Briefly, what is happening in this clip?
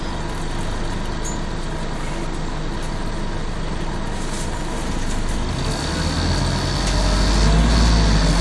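Scania CN280UB city bus engine heard from inside the passenger cabin, running low and steady.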